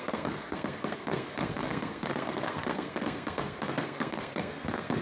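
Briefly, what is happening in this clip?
Fireworks display.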